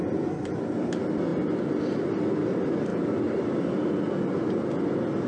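Steady roar of a running blacksmith's forge, with a couple of light metallic clicks of tongs and hot steel on the anvil about half a second and a second in.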